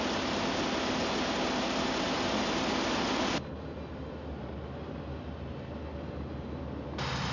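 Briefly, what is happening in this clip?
Heavy diesel engines of self-propelled modular trailers running steadily.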